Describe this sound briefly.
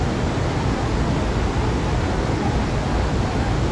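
Steady rushing noise with a rumbling low end, holding at an even level without any break.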